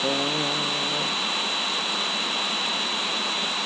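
A man's unaccompanied singing voice holds and bends the last note of a line for about the first second. After that, only a loud steady hiss with a thin high whine remains.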